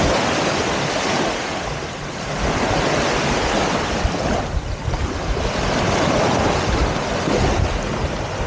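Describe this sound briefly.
Small waves breaking and washing up on a sandy beach.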